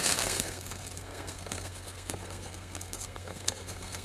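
Dry leaves and brush rustling and crackling under a deer carcass as it is handled, loudest in the first half-second, then quieter with a few scattered light clicks.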